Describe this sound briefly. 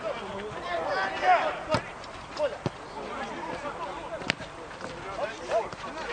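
Footballers shouting and calling to each other on the pitch.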